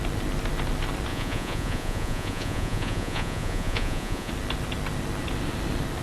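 Computer keyboard keystrokes, faint irregular clicks of someone typing, over a steady low hiss.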